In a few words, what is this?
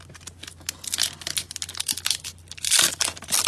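card pack wrapper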